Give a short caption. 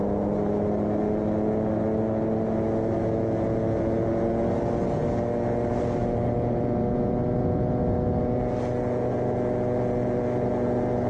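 Paramotor engine and propeller running steadily.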